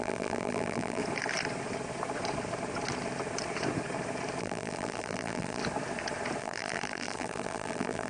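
A red king crab being broken apart and gutted by hand: scattered clicks, cracks and scrapes of shell and meat, over a steady low hum.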